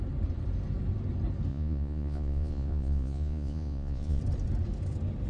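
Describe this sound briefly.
Steady low engine and road rumble of a moving road vehicle, even throughout.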